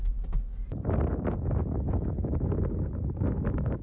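Car interior rumble while driving, then about a second in, loud gusty wind buffeting the microphone.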